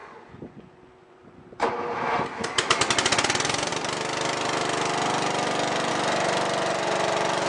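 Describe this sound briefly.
Murray 12 hp lawn tractor engine being started.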